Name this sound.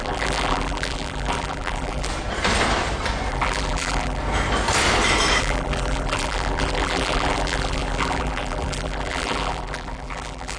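loom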